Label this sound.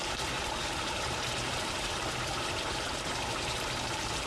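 frying food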